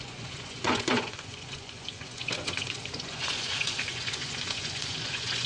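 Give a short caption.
Cumin seeds, asafoetida and split green chillies hitting hot oil with fried onions for a tadka, sizzling and crackling while a wooden spatula stirs them.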